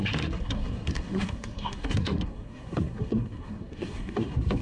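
Irregular knocks and clatter from fishing gear being handled on a small boat's deck, with wind rumbling on the microphone.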